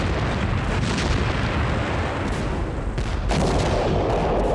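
Artillery and gunfire in a continuous din of battle, with several sharp shots standing out, louder from about three and a half seconds in.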